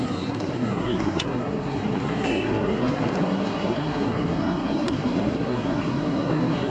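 Steady wind noise on the microphone aboard a fishing boat, with a faint steady hum underneath and a few light ticks.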